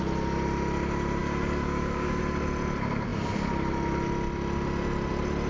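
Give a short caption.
A 270 cc go-kart engine running continuously under the driver, heard up close from the seat. Its pitch rises and falls gently with the throttle as the kart is driven through the corners.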